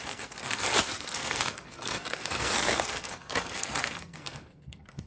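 Thin black plastic mailer bag crinkling and rustling as hands pull it open and rummage inside it, in several loud surges that die down near the end.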